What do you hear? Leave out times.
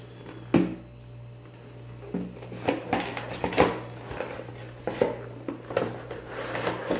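Cardboard toy box and its clear plastic tray being handled and opened: scattered knocks, taps and scrapes.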